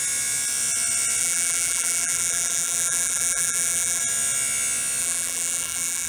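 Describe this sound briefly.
Small electric liquid-circulation pump running steadily with a buzzing hum and several high whining tones.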